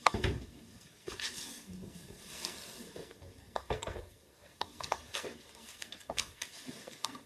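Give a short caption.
Miniature dachshund puppy chewing and batting at an IQ puzzle toy: irregular clicks and knocks, with the towel underneath rustling.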